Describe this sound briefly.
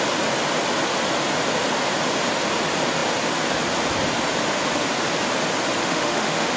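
Waterfall cascading over sloping rock slabs: a steady, even rush of falling water.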